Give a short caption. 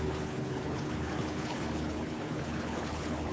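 Motorboat engine running steadily with a low throbbing drone, mixed with water wash and wind buffeting the microphone.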